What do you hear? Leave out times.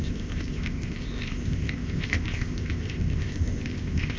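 Several young cats crunching dry kibble: a dense, irregular run of quick crunches over a steady low rumble.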